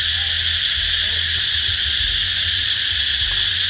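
Loud, steady chorus of insects shrilling without a break, with a low rumble underneath.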